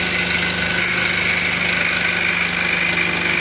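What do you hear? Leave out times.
Pégas 21-inch precision scroll saw running, its reciprocating blade cutting through plywood.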